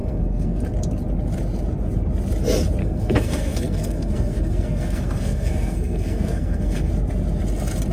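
Steady low hum inside a car cabin, with a couple of faint clicks about two and a half and three seconds in.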